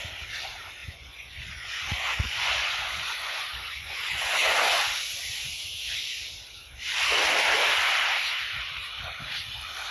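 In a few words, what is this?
waves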